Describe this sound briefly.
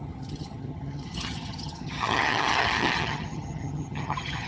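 Cast net hitting the water.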